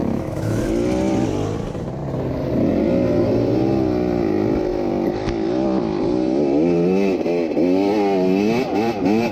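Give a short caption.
Enduro dirt bike engine heard from on the bike, revving up and down again and again as the throttle is worked while riding, with quick rises and falls in pitch and scattered clattering knocks.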